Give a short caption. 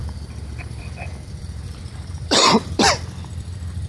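A person coughing.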